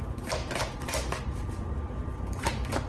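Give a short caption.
A tarot deck being shuffled by hand.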